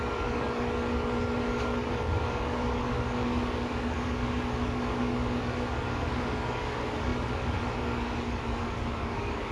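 Seibu 2000 series electric train running between stations: a steady low rumble of wheels on rail, with several steady whining tones from the drive equipment beneath the car floor. There is a faint short tick about one and a half seconds in.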